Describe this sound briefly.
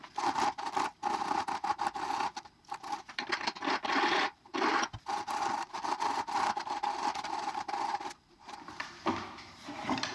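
Hand-finishing a forged steel-rod slingshot frame clamped at the bench: rapid back-and-forth abrasive rubbing strokes on the steel, in runs broken by short pauses.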